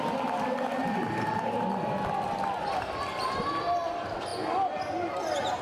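A basketball bouncing on a hardwood gym floor over the continuous chatter of voices in a large gymnasium.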